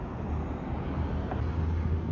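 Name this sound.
traffic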